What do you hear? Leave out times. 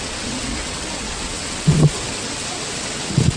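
Steady rushing hiss of flowing stream water.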